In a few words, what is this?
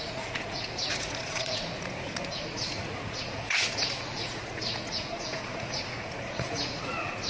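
outdoor ambience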